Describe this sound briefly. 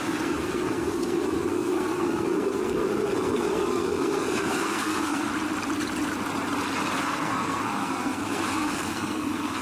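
Sea waves washing on the shore.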